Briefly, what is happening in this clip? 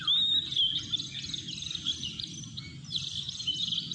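Oriental magpie-robin singing a continuous run of varied whistles, chirps and sliding notes.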